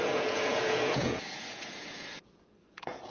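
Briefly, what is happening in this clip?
Water rushing steadily into a top-loading washing machine as it fills.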